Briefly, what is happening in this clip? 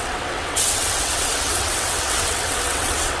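HVLP spray gun laying on epoxy primer, its air hissing in many short trigger pulls.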